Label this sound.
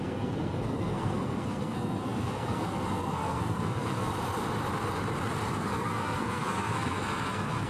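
jet engine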